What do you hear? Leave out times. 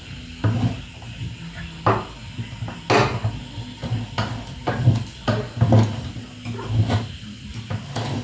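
Manual metal meat grinder being worked with candy in it, its metal parts clanking and knocking irregularly.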